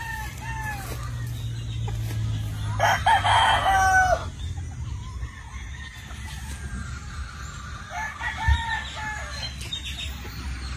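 Chickens clucking in short calls that rise and fall, with a rooster crowing once about two and a half seconds in, the loudest sound.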